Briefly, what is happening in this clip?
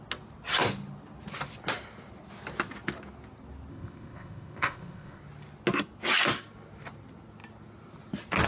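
Marking tools being set down, moved and slid on a flat sheet of metal while layout lines are marked: scattered light clicks.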